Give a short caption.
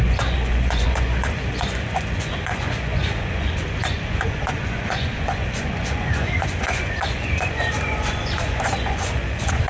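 A crow's beak pecking and tapping at a torn plastic ping-pong ball on cobblestones.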